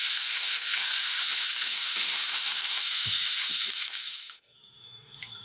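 Hot oil sizzling steadily in a kadhai around freshly added curry leaves, ginger-garlic paste, cumin and mustard seeds, a tadka being fried, with a few faint pops. The sizzle cuts off suddenly about four and a half seconds in.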